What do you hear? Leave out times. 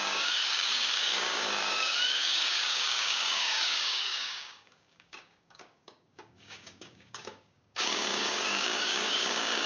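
Corded hammer drill boring into a concrete floor through the bolt holes in a steel anvil stand's foot plate, making holes for 3/8-inch wedge anchors. It runs briefly, stops for a moment.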